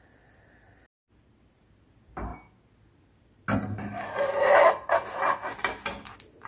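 Metal spatula scraping across a nonstick frying pan as it is slid under a pancake to lift it: about three seconds of rubbing with small clicks, starting about halfway through. Before that, near silence with one short scrape.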